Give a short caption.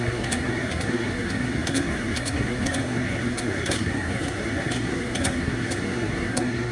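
Monoprice Select Mini 3D printer moving slowly through its home-axis routine.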